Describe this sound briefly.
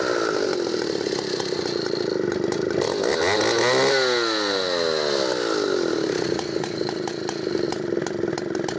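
Solo 642 vintage 106 cc two-stroke chainsaw running, revved up and down several times with the chain free.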